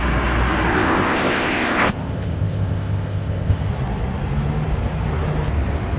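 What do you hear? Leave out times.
Road traffic over a steady low hum.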